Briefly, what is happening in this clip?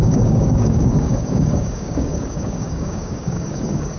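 Crickets trilling steadily.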